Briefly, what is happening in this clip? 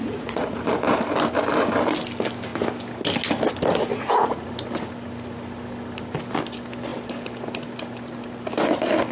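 Cardboard shipping box being handled and opened: packing tape and cardboard crinkling and tearing in several separate bursts. A faint steady low hum sits underneath.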